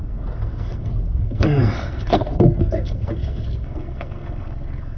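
Steady low wind and water noise around a small open aluminium boat. About two seconds in comes a short rush of noise, then a sharp knock, the loudest sound.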